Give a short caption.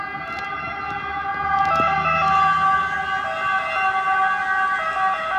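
Two-tone sirens of Italian fire engines answering a call, alternating between two pitches.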